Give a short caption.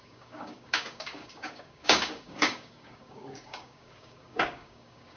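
Irregular sharp knocks and cracks, about eight or nine spread unevenly, from a laid-up fiberglass fuselage mold as its halves are wedged and pried apart by hand.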